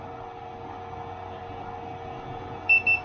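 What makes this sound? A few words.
infrared thermometer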